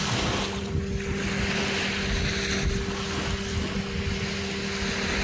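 Small waves washing up onto a sandy beach and drawing back, in gentle swells, over a steady low hum.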